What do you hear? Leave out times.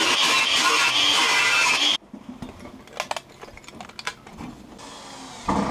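Light clicks and knocks of stainless-steel engine parts and sheet metal being handled on a workbench.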